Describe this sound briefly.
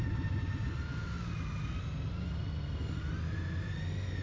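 Touring motorcycle engine running at low speed with a steady rumble and a faint high whine over it, as the bike rolls slowly and stands.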